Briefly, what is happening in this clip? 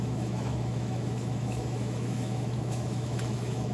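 Steady low hum of room or appliance noise.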